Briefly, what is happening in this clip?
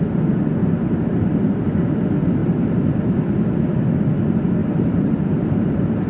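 Steady cabin noise of a Boeing 737-800 in flight, heard from inside the cabin: the even, low roar of its CFM56-7B engines and the airflow past the fuselage, with no change in level.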